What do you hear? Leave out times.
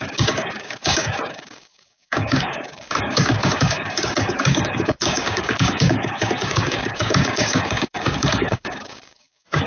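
Typing on a computer keyboard.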